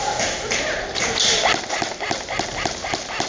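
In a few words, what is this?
airsoft gun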